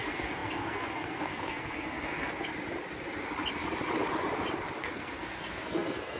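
City street traffic noise: a steady rumble of passing vehicles.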